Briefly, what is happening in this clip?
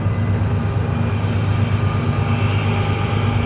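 CSX diesel freight locomotives pulling a train across a railway bridge: a steady low engine drone with several steady higher whines, growing gradually louder as the train approaches.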